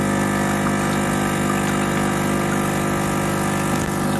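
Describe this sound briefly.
Whirlpool espresso machine's pump running with a steady hum while it pushes hot water through the ground coffee and brews into the cup.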